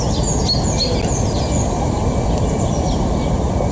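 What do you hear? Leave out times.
Lesser whitethroat singing.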